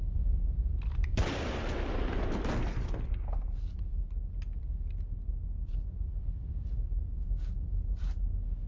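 A single pistol gunshot about a second in; its loud blast rings out and dies away over more than a second. A deep steady rumble runs underneath, and a few short sharp sounds follow later.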